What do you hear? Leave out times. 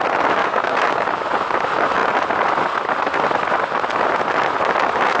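Wind rushing and buffeting over the microphone of a camera on a Suzuki Bandit 1250 motorcycle riding at road speed, with the bike's engine running underneath. The rush swells and eases slightly as the bike goes through the curves.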